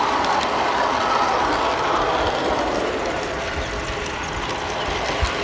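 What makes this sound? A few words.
model train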